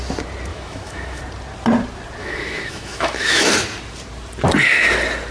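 Handling sounds as a rotor is seated onto the eccentric shaft of a Mazda 13B rotary engine: one sharp click about one and a half seconds in, then two short hissing rustles.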